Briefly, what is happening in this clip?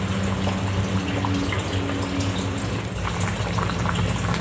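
Fish-head curry simmering in a wok, with small bubbling pops and a wooden spatula stirring through it, over a low steady hum.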